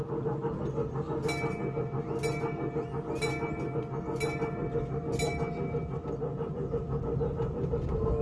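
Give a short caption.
Zoo miniature train running steadily, with a continuous engine hum.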